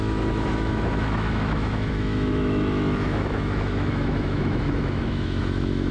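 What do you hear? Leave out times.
Motorcycle engine running under way, its pitch sliding down and back up with the throttle, over a continuous rush of road and wind noise.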